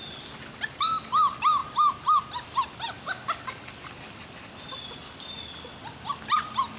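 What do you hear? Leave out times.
Month-old Šarplaninac puppies whimpering in quick runs of short, high cries, coming in four bouts.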